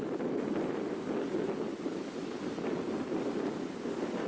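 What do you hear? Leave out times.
Phu Quoc Express 18 high-speed passenger ferry running past at speed: a steady rushing of its engines and churning wake, with wind buffeting the microphone.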